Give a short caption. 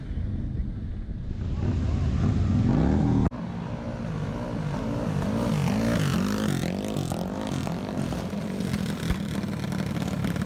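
Small gas minibike engines running and revving, the pitch rising and falling as the bikes speed up and slow down.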